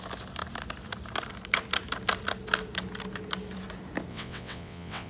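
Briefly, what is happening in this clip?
Plastic packaging crinkling and tearing as a muffin-mix pouch is handled and torn open, with plastic food-service gloves rustling.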